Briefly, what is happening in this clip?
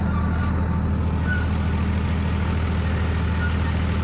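IHC 633 tractor's four-cylinder diesel engine running steadily under load while pulling a spring-tine harrow over the seedbed.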